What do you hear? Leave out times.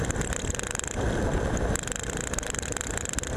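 Camera strapped to a road bike's seatpost rattling hard in its mount, a dense steady clatter mixed with wind rush and tyre noise on asphalt as the bike descends.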